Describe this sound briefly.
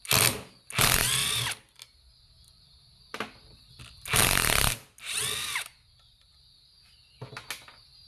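A few sharp metal knocks.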